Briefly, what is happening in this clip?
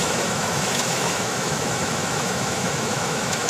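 Steady rushing noise of river water, with some wind on the microphone.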